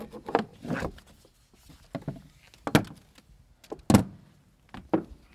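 Metal ratchet strap hardware clacking and knocking against a side-by-side's plastic cargo bed as the strap and webbing are handled: several separate sharp knocks, the loudest about three and a half seconds in.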